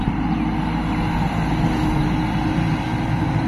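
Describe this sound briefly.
Diesel engine of a Hyundai crawler excavator running steadily under load as it digs mud and swings its bucket to load a trolley.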